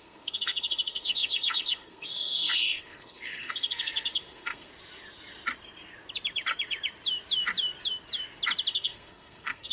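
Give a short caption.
Birds singing.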